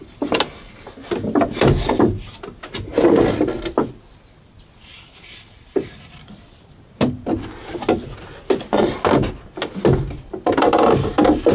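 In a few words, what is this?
bamboo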